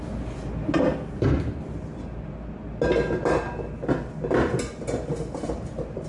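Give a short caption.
Stainless steel mixing bowl clanking and knocking as it is handled on the kitchen counter and set onto a stand mixer's base, in several short bursts of clatter.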